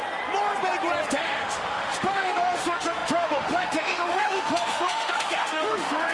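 Several voices shouting and yelling at once in a fight arena, with sharp knocks scattered through it.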